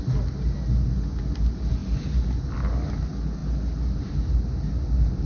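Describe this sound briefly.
A steady low outdoor rumble with a few faint small clicks as fishing line and a release clip are handled on the underside of a drone.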